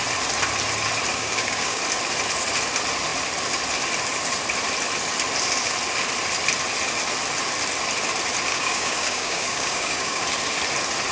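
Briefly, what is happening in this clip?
Steady rain falling on a corrugated metal roof: an even hiss made of countless small drop ticks on the sheeting.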